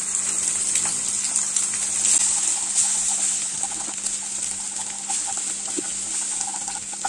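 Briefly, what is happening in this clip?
Two eggs frying in hot oil in a nonstick kadai, sizzling with steady fine crackling.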